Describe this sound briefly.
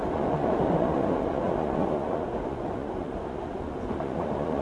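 Running sound inside a Yokohama Municipal Subway 3000A series car with Mitsubishi GTO-VVVF traction equipment.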